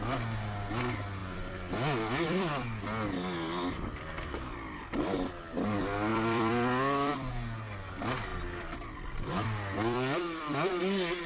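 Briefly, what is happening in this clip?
2002 Honda CR125R's 125 cc single-cylinder two-stroke engine revving up and down again and again as the dirt bike is ridden hard along a trail, with brief knocks from the bike here and there.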